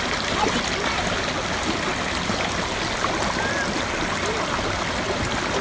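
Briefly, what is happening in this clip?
Shallow, clear stream running steadily over and around rocks, with the continuous babble and gurgle of water tumbling through small drops between the stones.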